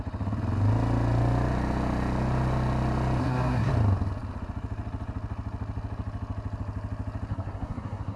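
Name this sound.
ATV engine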